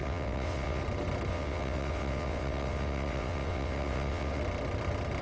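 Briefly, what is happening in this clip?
Detroit Diesel Series 60 straight-six diesel of a 2001 MCI D4000 coach running at a steady, unchanging speed, heard from inside the bus.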